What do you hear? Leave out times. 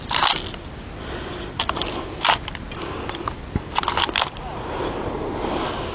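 Footsteps crunching through dry grass, with several short, sharp clicks.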